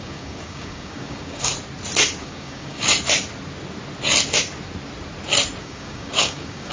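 Scissors snipping through hair as a fringe is trimmed: about ten separate snips, some in quick pairs, coming closer together near the end.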